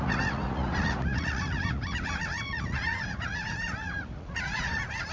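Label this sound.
gull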